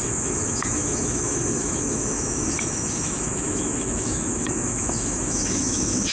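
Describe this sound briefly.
Steady high-pitched drone of insects, with a few light clicks of a wooden spoon against a small aluminium pot as pineapple chunks are scooped out.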